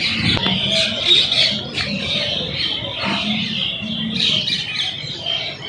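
Small birds chirping continuously, a busy overlapping chatter of short high calls. Two faint clicks come about half a second and two seconds in.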